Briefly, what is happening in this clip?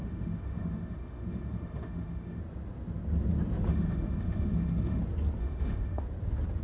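Bus engine running with a steady low rumble.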